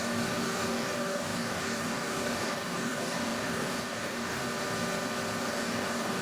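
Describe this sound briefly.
DMG Mori Seiki mill-turn machining center running as a coated end mill cuts a slot in a metal workpiece: a steady machine hum with spindle whine tones.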